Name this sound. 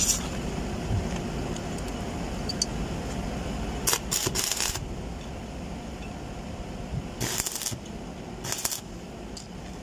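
welding arc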